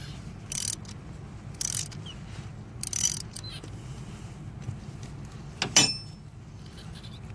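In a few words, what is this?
ratchet wrench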